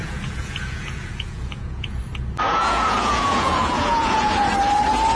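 A low, steady rumble with faint ticks about three times a second, then, after an abrupt change about two and a half seconds in, a siren wailing: one slow tone that falls and then begins to rise again.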